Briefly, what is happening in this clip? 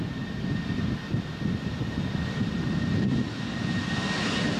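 Boeing 737 business jet's twin turbofan engines taking off.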